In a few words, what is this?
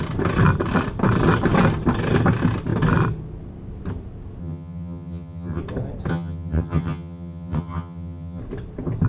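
metal handling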